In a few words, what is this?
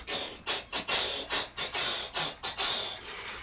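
scraping, cookware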